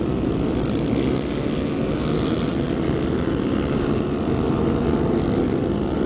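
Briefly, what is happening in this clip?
KTM 450 Rally Replica's single-cylinder engine running steadily as the bike rolls along.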